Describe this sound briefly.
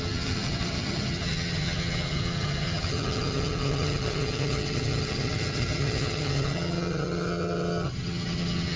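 Ducati Panigale 899's V-twin engine pulling hard through the gears.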